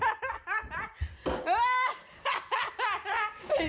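A boy laughing hard in quick bursts, with one longer drawn-out cry about one and a half seconds in.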